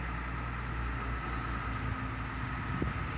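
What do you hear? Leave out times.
Diesel engine of a container truck's tractor unit running at low revs as it maneuvers, a steady low hum.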